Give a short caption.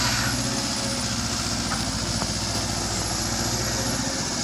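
Volvo long-reach excavator on pontoon tracks running steadily while digging mud, its engine and hydraulics giving a whine that rises and falls in pitch as the boom and bucket move. Three sharp knocks are spread through it.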